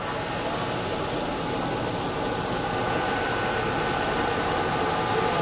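Electric motors of a cotton-seed processing tank machine running steadily: a constant machine hum with a few steady tones over a hiss, unchanging throughout.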